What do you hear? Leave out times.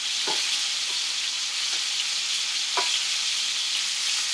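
Chicken thighs frying in a pan of hot butter, bacon fat and oil, a steady high sizzle.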